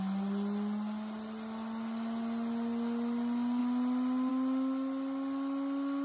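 Washing-machine universal motor speeding up as a variac raises its supply voltage: a whine with several overtones that climbs steadily in pitch and levels off near the end.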